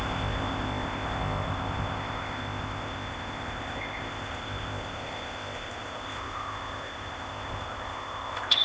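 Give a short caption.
City street traffic.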